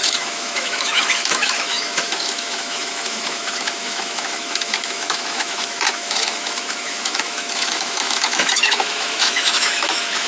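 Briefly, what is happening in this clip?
3D-printed plastic model car parts being handled and fitted together by hand: scattered clicks, taps and scraping of plastic, with a few sharper clicks, over a faint steady hum.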